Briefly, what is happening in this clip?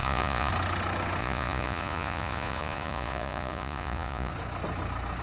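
Diesel engines of a JCB 3DX backhoe loader and a tractor running steadily at work.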